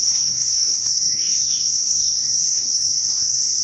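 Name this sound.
insects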